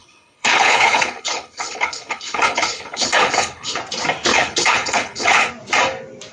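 Metal serving spoon scraping and knocking against a steel cooking pot in a string of quick, uneven strokes as cooked rice is tipped out and spread in a layer.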